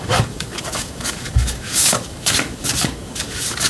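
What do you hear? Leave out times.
A small stack of plain white paper cards being shuffled by hand: a string of short, irregular papery rubbing and flicking strokes.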